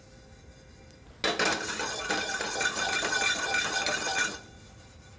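Sesame seeds rattling and sliding across a dry stainless steel pan as it is swirled over the flame for dry-toasting, with the metal pan ringing faintly. It starts about one and a half seconds in and lasts about three seconds.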